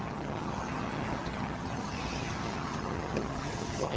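Steady rushing noise of passing road traffic, with a faint click about three and a half seconds in.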